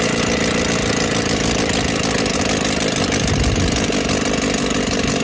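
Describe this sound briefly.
Roto 170cc flat-four four-stroke model aircraft engine running steadily on a test stand, turning a Menz 30x12 wooden propeller.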